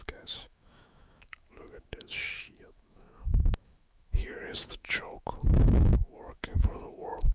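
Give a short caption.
A person whispering in irregular bursts, with short pauses between phrases.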